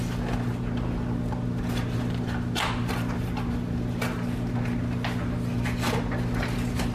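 Scattered clicks and rustles of a brownie-mix package being handled and opened, the sharpest about two and a half seconds in, over a steady low hum.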